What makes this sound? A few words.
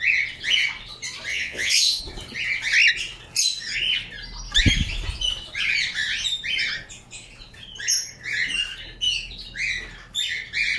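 canary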